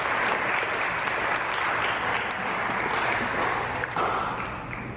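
A congregation of seated guests applauding, a dense patter of many hands clapping that thins out after about four seconds.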